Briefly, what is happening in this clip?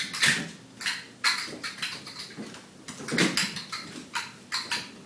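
Kittens' paws and claws skittering and tapping on a hardwood floor as they pounce and play: a rapid, irregular patter of light taps with a few heavier thumps of landings.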